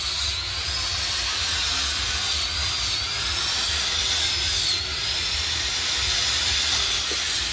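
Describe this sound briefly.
Angle grinder grinding a steel knife blade, its high motor whine dipping and recovering over and over as the blade is pressed against the disc and eased off.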